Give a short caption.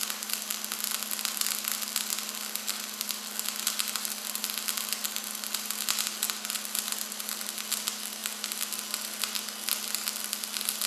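MIG welding arc from a Miller wire-feed welder running 0.035 in. wire on a vertical-up weld in steel plate. It crackles and sizzles continuously, with a steady low hum underneath.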